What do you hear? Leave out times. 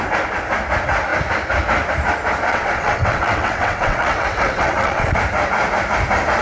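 Steam locomotive no. 490,039 chuffing and hissing out of sight up the narrow-gauge line, growing gradually louder as it approaches.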